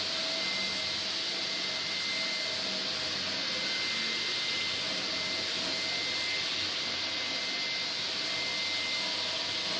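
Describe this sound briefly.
LINAX electric floor grinder grinding a concrete floor, running steadily together with its attached dust-collector vacuum, with a steady high whine over the grinding noise.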